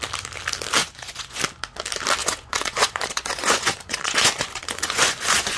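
Clear plastic bag full of diamond painting drill packets crinkling and crackling as it is handled and opened by hand.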